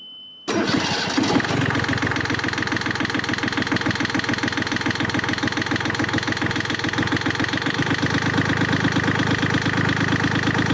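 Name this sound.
diesel engine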